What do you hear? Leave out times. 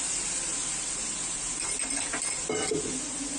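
Spice paste sizzling in oil in a steel kadai on a low gas flame, a steady hiss that slowly fades. Over it.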